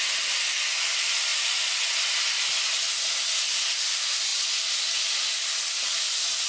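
Chopped tomatoes hitting hot oil and fried masala in a kadhai: a sudden, steady sizzle that starts as they drop in and holds evenly.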